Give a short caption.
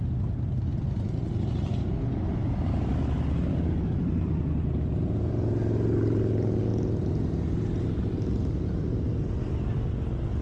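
Motorcycles riding past one after another, their engines running steadily.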